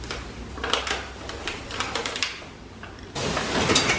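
Pleated paper blinds crinkling and rustling as they are handled and pressed back up against the window, with scattered sharp paper crackles and a louder stretch of rustling near the end. The blinds are coming unstuck because their adhesive strip was not left to set.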